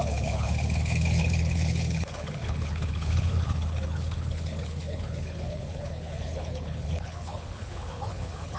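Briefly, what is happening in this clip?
Engines of American show cars running at low speed as they drive slowly past one after another.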